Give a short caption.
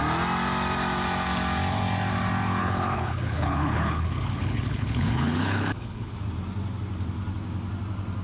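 Classic car engines revving hard.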